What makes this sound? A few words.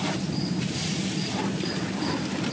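cricket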